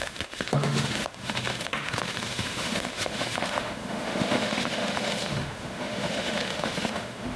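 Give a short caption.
Hands crushing and squeezing water-soaked dyed gym chalk: dense, irregular crunching and crackling.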